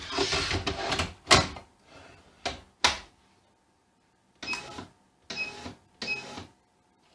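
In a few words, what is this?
weighing scale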